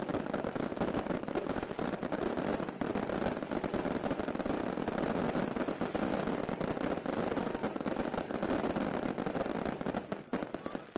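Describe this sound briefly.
Fireworks finale.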